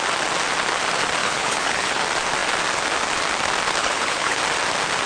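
Heavy rain falling steadily on the fabric canopy of a fishing brolly, heard from underneath it.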